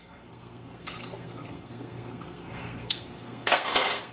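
Short wet noises of salsa being tasted from a spoon: a brief one about a second in and a louder one lasting about half a second near the end, over a steady low hum.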